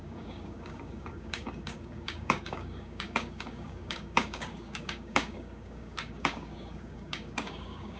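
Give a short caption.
Irregular sharp clicks of one-handed bar clamps being ratcheted down on a wooden mold, pressing melted HDPE grocery-bag plastic into a block. A steady low hum runs underneath.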